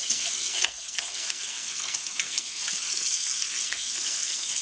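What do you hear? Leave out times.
Kitchen faucet running steadily into a sink, its stream splashing over a crab held in the basin.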